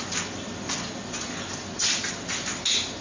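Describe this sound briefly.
Pandesal dough portions being gathered and handled on a stainless steel worktable.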